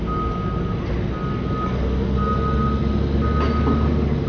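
Flatbed tow truck's reversing alarm beeping steadily, about once a second, with the truck's engine running underneath.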